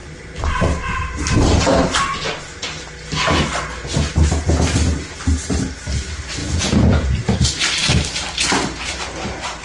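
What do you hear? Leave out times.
Kittens scampering and tussling on a tile floor: scattered light knocks, scuffles and scrapes of paws and bodies.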